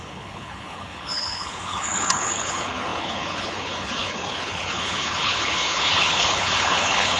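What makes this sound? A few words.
jet airliner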